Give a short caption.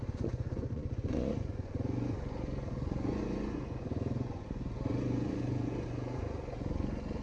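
Single-cylinder four-stroke dirt bike engine running on a trail ride, its note rising and falling with the throttle, with a few knocks along the way.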